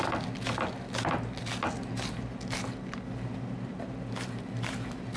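Chef's knife slicing green onions on a wooden cutting board: short knocks of the blade striking the board, about two a second, with a pause of about a second midway.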